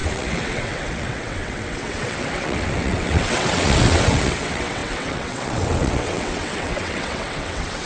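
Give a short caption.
Small sea waves breaking and washing up a sandy beach.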